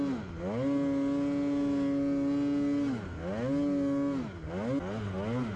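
Polaris Khaos 9R snowmobile's two-stroke twin engine running at high revs through deep powder. The throttle is let off and reopened about three times, so the pitch drops and climbs back, with lower, uneven revs shortly before the end before it rises again.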